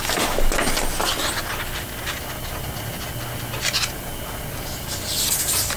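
A sheet of paper handled and laid over a cut-open plastic bottle: a few light clicks and rustles in the first second or so, then a soft rustle of paper being pressed flat near the end.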